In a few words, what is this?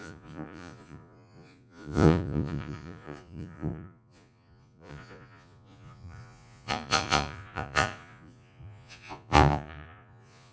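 handling noise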